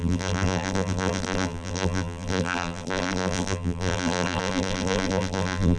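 A narrow-bladed hand saw (jab or keyhole type) cutting into a pine board by hand, in quick back-and-forth rasping strokes of the teeth through the wood. The strokes let up near the end.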